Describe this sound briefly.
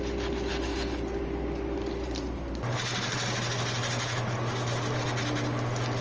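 A serrated bread knife saws through croissants' flaky crust with a steady scratchy crackle.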